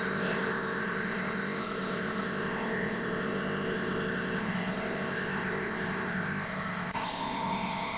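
Several RC combat planes' small engines running at high, steady speed at once, their buzzing notes overlapping, with a brief break about seven seconds in.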